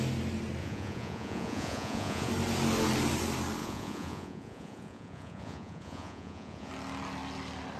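Pure stock dirt-track race cars passing close by at speed with their engines running hard, loudest at the start and again about three seconds in, then quieter and steadier as the cars move off around the far end of the track.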